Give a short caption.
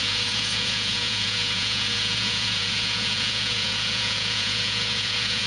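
ID David PFS-V tractor-mounted disc pre-pruner at work: its rotating circular saw blades cut through citrus branches over the tractor's engine, a steady, even sawing noise.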